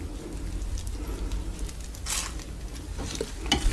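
Close-miked chewing of a mouthful of seaweed-wrapped fried instant noodles and kimchi. There is a short crackly burst a little past the middle and a few sharp clicks near the end.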